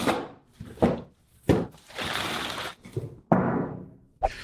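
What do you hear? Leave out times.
A cardboard box is handled and opened.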